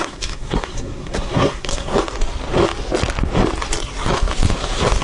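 Close-miked crunching of frozen shaved ice being bitten and chewed: a fast, irregular run of sharp crunches, about three or four a second.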